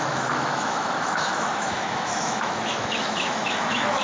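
Small birds chirping, a few scattered chirps and then a quick run of short chirps near the end, over a steady outdoor hiss.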